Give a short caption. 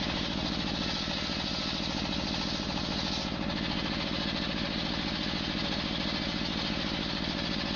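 Belt-driven table circular saw running steadily while ripping coconut wood into rafter stock.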